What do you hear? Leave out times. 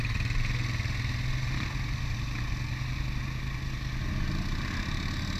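ATV engine running as the quad rides a trail.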